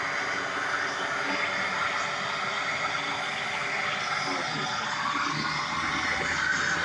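Bissell Lift-Off upright vacuum cleaner running steadily, a motor whine with rushing air, its motor starting to get hot after about two minutes of continuous running. About four and a half seconds in, one tone in the sound dips in pitch and a low hum comes in.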